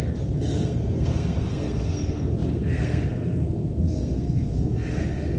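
A person breathing hard with exertion during glute bridges, a breath roughly every second, over a steady low rumble.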